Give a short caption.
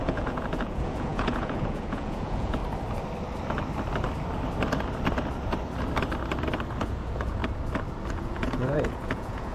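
Wind buffeting the camera microphone over the rumble and rattle of an electric scooter rolling over rough, wet pavement, with many small knocks from bumps in the road.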